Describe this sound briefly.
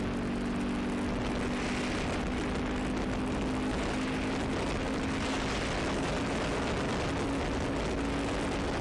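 Honda CB500F's parallel-twin engine running under way, nearly buried in heavy wind rush on the microphone.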